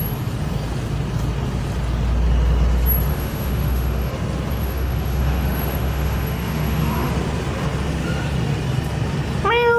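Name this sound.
animal call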